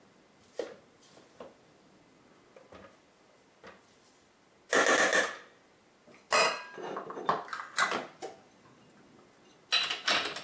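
A spatula and stand-mixer parts knocking and scraping against a stainless steel mixing bowl. A few light taps come first, then loud clattering about five seconds in, a longer run of knocks and scrapes just after, and more near the end. The mixer motor is not running.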